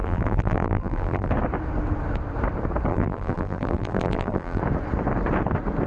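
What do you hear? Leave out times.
Wind buffeting the microphone of a two-wheeler in motion, a loud, continuous rush with gusty bumps, over road and traffic noise.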